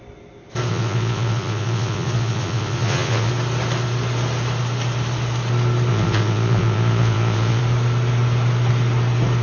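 A kitchen appliance's electric motor starts about half a second in and then runs steadily, a loud low hum with a hiss over it.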